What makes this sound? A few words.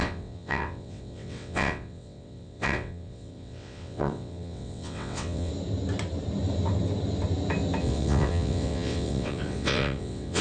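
forging hammer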